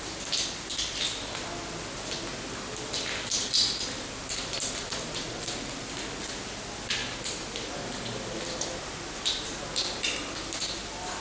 Route des Grottes dHercule, Tanger, Morocco - Caves of Hercules
Recording down in the Roman caves of Hercules.
(Soundman OKM I Solo, Zoom H5)
Tanger-Tétouan-Al Hoceima ⵟⴰⵏⵊ-ⵟⵉⵜⴰⵡⵉⵏ-ⵍⵃⵓⵙⵉⵎⴰ طنجة-تطوان-الحسيمة, Maro, 1 February 2020, 12:30